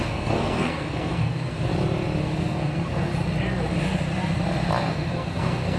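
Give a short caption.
Many dirt bike engines running together as a pack, a loud, steady drone with no single engine standing out.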